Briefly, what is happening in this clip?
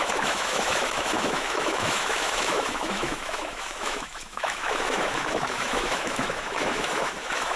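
Emperor penguins splashing in and out of a water hole in sea ice: continuous gurgling water with many small splashes and drips.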